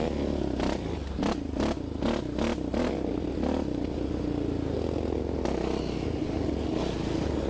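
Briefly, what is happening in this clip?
Sport ATV engine, the single-cylinder Yamaha Raptor 700R, revving and running hard on a rough, muddy trail, with the quad clattering and scraping over the ground.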